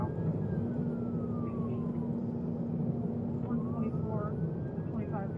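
Police siren on a wail setting, sweeping slowly up and down in pitch, heard from inside a patrol car running at high speed in a pursuit, over heavy road and engine noise.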